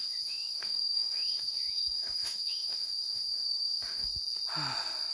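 Insects shrilling in one steady high tone, with footsteps on a dirt path and a few short chirps in the first half.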